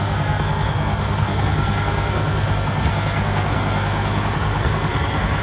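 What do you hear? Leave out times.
A tractor's diesel engine idling steadily, with a strong low hum.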